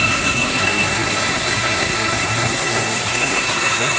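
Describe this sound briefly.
Stepper-driven CNC router gantry travelling along its twin ball screws at about 2,000 mm/min. It makes a steady motor whine with a crunchy, uneven running noise. A few short jerks come first.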